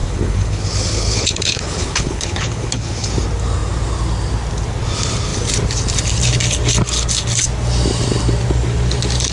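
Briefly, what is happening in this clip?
Fillet knife scraping and slicing through a mangrove snapper's skin, rib bones and flesh in many short strokes, over a steady low rumble.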